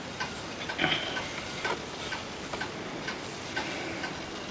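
A clock ticking faintly and evenly, about two ticks a second, with a brief soft rustle of handling about a second in.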